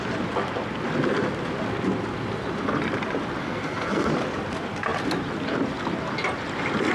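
Wind rushing over the microphone, with scattered light knocks and splashes from a double scull's oars working in the water.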